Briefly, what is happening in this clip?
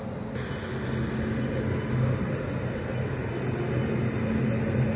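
Indian electric locomotive running slowly up to its coaches, with a steady electrical hum from its motors and blowers.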